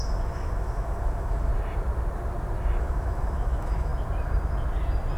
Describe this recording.
Berlin Buch, morning ambience at nature reserve Moorlinse, S-Bahn trains passing by, (Sony PCM D50, DPA4060)